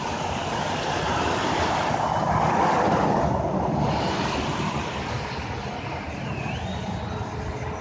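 Wind buffeting the microphone, swelling to a gust about two and a half seconds in. Under it runs the faint steady whine of the RC foam plane's electric motor and propeller, flying high overhead.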